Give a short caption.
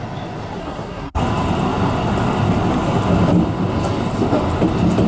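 Electric commuter train running along the track, heard from inside the driver's cab: a steady rumble of wheels on rail with some clickety-clack.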